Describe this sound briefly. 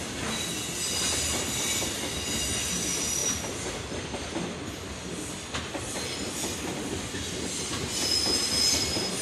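Container wagons of a long freight train rolling past on the rails, with brief high wheel squeals now and then.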